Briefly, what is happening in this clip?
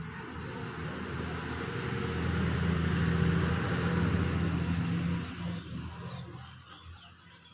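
A motor vehicle passing by.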